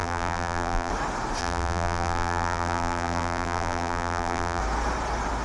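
Diesel engines of a wheel loader and a dump truck running at a distance, a steady low rumble.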